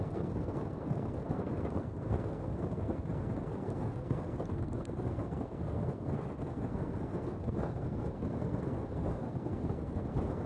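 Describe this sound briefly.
Strong blizzard wind blasting against the microphone: a loud, steady rush of noise.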